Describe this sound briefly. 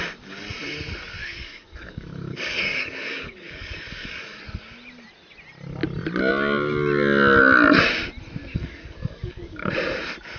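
Cape buffalo bellowing in distress as lionesses hold it down and bite it.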